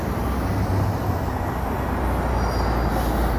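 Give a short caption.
Road traffic noise: a steady wash of tyre and engine sound from passing vehicles.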